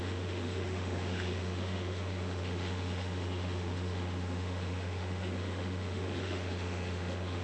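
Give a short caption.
Diesel engine of heavy earthmoving machinery running steadily, a constant low drone with no pauses or sudden changes.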